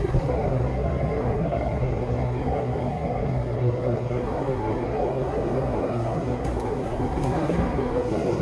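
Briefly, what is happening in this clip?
Running noise of a Singapore MRT Circle Line train heard from inside the carriage: a steady low rumble.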